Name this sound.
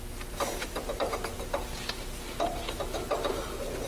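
metal tools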